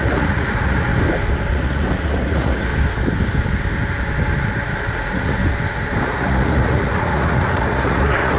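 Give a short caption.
Wind rushing over the microphone with a heavy low buffeting, mixed with the steady roll of mountain-bike tyres on rough asphalt while riding.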